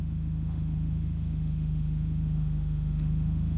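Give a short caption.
Scion tC's four-cylinder engine and exhaust running at a low, steady idle-like speed as the car reverses slowly, getting gradually louder as it comes closer.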